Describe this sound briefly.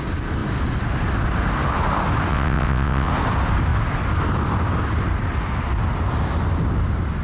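The four GEnx-2B67 turbofans of a Boeing 747-8F freighter at takeoff thrust during its takeoff roll.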